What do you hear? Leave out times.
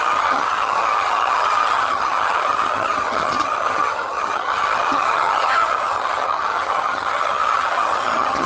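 Flock of laying hens clucking and chattering in a continuous chorus, with a few louder single calls standing out now and then.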